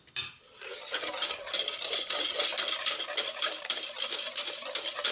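Wire whisk beating thin batter in a stainless steel pot: fast, continuous clinking and scraping of the wires against the pot, with the liquid sloshing. It starts about half a second in, after a couple of light taps.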